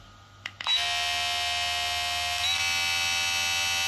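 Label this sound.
hair clipper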